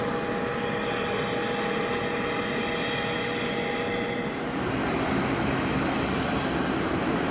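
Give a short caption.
Steady jet turbine whine over a rumble from a Boeing 757-200 airliner on the apron.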